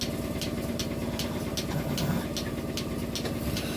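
Vacuum milking machine running while a cow is milked: the pump's steady hum, with the pulsator giving a short regular hiss-click a little more than twice a second.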